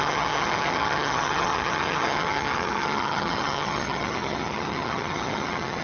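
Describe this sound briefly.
Inline PCB depaneling router running: a steady mechanical whir with a rush of air.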